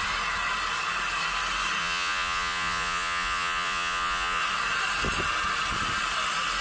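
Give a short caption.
Peckett 0-4-0 steam locomotive letting off steam, a steady hiss.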